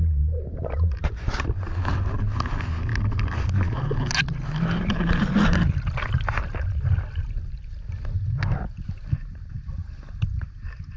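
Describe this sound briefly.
Underwater rumble and gurgling of water moving around the camera, with scattered clicks and knocks.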